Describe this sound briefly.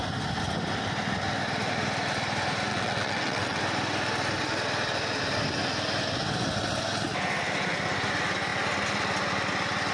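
Power weeder's Honda 7 hp engine running steadily under load while its reaper attachment's cutter bar mows weeds.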